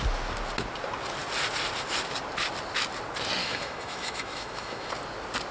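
One sharp, loud knock about half a second in, with another near the end, among scattered light rustles and small knocks of work by hand.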